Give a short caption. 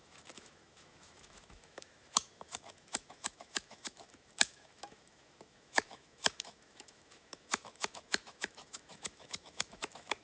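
Terava Skrama knife blade shaving and stripping bark off a pine branch in short strokes.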